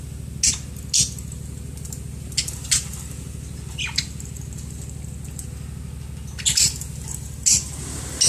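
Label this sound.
budgerigar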